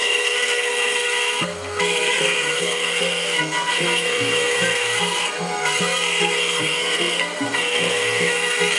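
CNC router spindle running with a small router bit cutting into hardwood, a steady whine under a rasping cutting noise that dips briefly about every two seconds.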